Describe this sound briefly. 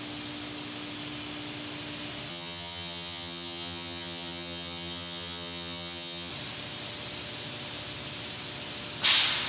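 Rotary thermoformer's carousel indexing around.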